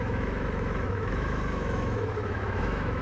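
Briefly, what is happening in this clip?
All-terrain vehicle engine running continuously while riding, its pitch wavering gently up and down with the throttle.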